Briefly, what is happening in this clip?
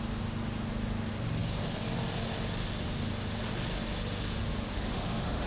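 Steady outdoor background noise.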